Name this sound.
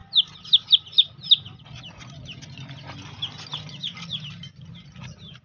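bird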